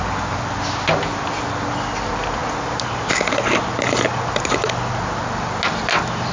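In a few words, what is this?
coffee beans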